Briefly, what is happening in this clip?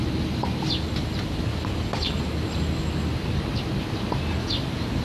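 Tennis balls struck back and forth in a baseline rally on a hard court: sharp racket pops.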